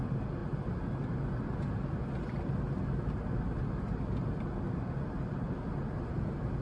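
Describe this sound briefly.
Steady cabin noise of an Airbus A380 in cruise: the low, even rush of airflow and engines heard from inside the cabin.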